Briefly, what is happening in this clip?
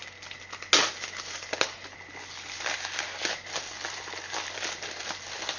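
Clear plastic shrink wrap crinkling and crackling as it is peeled off a boxed CD album.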